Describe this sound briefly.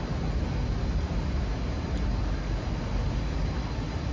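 Steady low rumble of the city below: distant traffic and building machinery.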